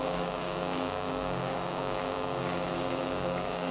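Soft held keyboard chord, a steady drone of sustained notes with no change in pitch.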